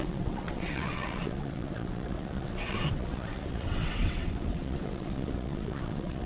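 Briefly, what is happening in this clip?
Wind rumbling on the microphone over open water, with a spinning reel cranked in several short spells as a hooked fish is reeled in.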